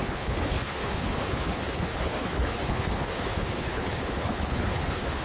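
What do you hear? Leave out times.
Banias Waterfall in flood, swollen by winter rain, pouring into a churning river: a loud, steady rush of water, heaviest in the low end.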